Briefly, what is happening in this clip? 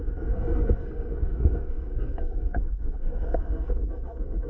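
Underwater sound.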